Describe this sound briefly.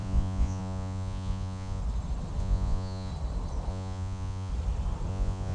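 Outdoor ambience: a steady low rumble with a few faint, short bird chirps scattered through.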